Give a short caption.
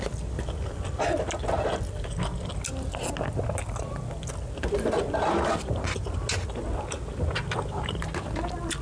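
Close-miked chewing and wet mouth sounds of a person eating rice and fried fish by hand, with scattered sharp clicks and small crunches.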